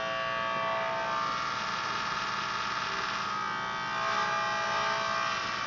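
Audible electromagnetic field detector (IMC (a)EMF II with probe A) giving a steady electrical buzz made of many stacked tones from its speaker. It is rendering the field around an idle microwave oven, mostly interference from the room's lighting.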